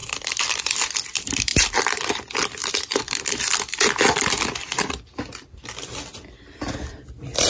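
Foil wrapper of a trading-card pack being torn open and crinkled by hand: a dense run of crackling and tearing that dies away about four and a half seconds in.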